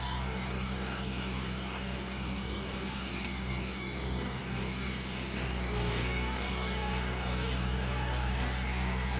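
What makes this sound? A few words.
tractor engine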